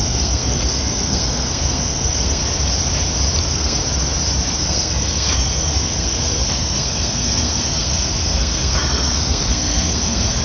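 Outdoor ambience: a steady low rumble with a few faint clicks, and two short bird chirps near the end.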